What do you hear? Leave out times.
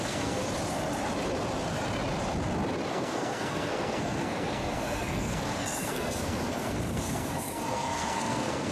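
Double-stack intermodal freight cars rolling past at speed: a steady, loud rush of steel wheels on rail.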